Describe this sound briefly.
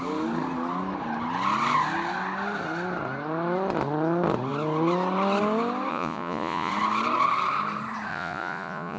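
Several drift cars sliding sideways with their engines revving hard, the pitch climbing over and over as the drivers work the throttle.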